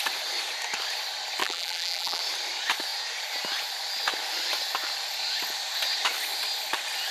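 Footsteps on a paved path at an even walking pace, about three steps every two seconds, over a steady high-pitched chorus of insects.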